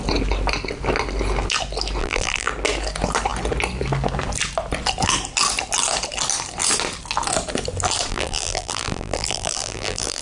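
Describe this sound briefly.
Close-miked chewing of cone-shaped chocolates.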